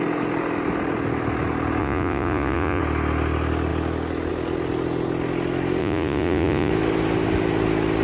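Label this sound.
aircraft engine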